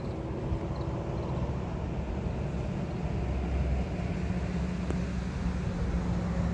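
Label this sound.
motor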